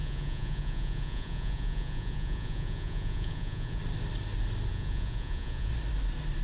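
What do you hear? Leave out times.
Cabin noise of a 2010 Subaru Impreza while driving: a steady low engine and tyre rumble with a faint even hiss above it.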